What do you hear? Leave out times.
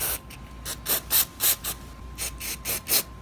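Aerosol cleaner sprayed through a red extension straw into a motorcycle fuel shutoff valve, in about a dozen short spurts to clean corrosion out of the valve body.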